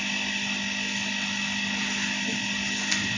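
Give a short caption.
Steady low electrical hum under quiet room tone.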